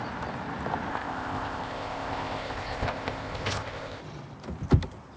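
A car running steadily, fading out, then a few clicks and a car door shutting with one loud thump about four and a half seconds in.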